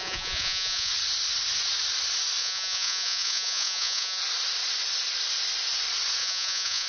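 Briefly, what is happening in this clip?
Steam locomotive hissing loudly.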